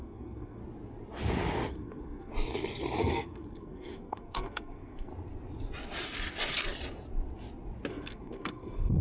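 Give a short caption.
Eating basil pasta out of an aluminium mess tin: scattered light clicks and scrapes of a utensil against the tin, with a few short rushing noises.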